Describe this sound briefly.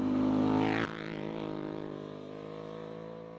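Yamaha Ténéré 700 parallel-twin engine, on a build made louder, being ridden and revved on a dirt track, its note rising and falling.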